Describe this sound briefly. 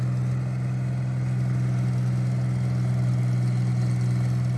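Tracked rice combine harvester running steadily as it harvests, its engine and threshing machinery giving an unbroken low hum.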